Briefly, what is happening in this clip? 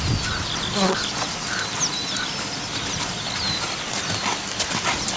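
Horse's hooves thudding softly on arena sand as a horse canters.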